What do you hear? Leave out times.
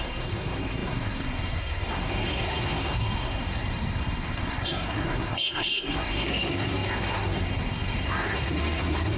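Busy road traffic: vehicle engines running steadily.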